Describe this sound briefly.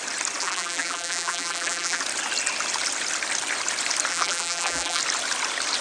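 Stream flowing steadily: a constant, even rush of water with fine trickling and splashing, mostly high and hissy with little low rumble.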